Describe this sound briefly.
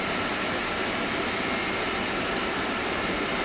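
Steady machinery noise of an air-conditioning plant room: a constant rushing drone with a few steady high-pitched whines over it.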